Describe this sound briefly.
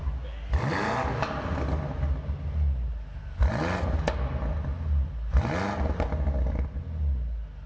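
2018 BMW M5 F90's twin-turbo V8 revved through its quad exhaust.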